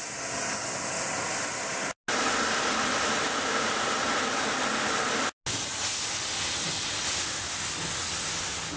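Steam locomotives blowing off steam through open cylinder drain cocks: a loud, steady hiss. It breaks off twice into a brief silence, about one and a half seconds in and again about five seconds in.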